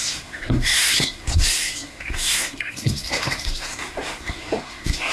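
Wooden rolling pin rolling out shortcrust pastry dough on a floured board: faint hissing rub strokes about once a second, with a few soft knocks.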